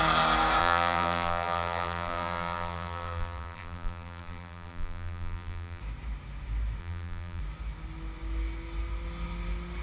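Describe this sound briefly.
A car's engine running at low revs while the car rolls slowly, its pitch drifting up and down with the throttle over a steady low rumble.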